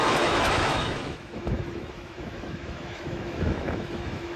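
Jet aircraft noise on the apron: a loud rushing that drops away sharply about a second in, leaving a lower rumble with a steady hum.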